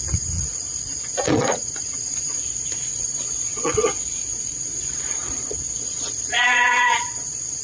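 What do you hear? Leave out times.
A shovel scraping into a heap of sheep dung and knocking as it is loaded into a wheelbarrow.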